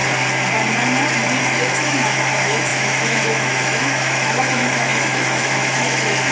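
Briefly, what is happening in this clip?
Countertop blender running steadily, blending avocado, banana and milk into a smoothie.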